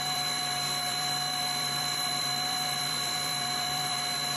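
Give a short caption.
HumminGuru ultrasonic vinyl record cleaner running in its drying stage: a steady hum with a constant whine of several pitches over an even rush of air, unchanging throughout.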